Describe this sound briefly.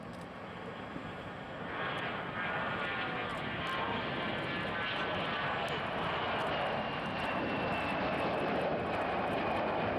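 Twin-engine jet taking off.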